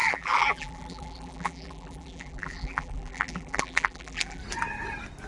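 House crows cawing while they feed: two loud, harsh caws in quick succession just after the start, then softer calls and scattered sharp clicks.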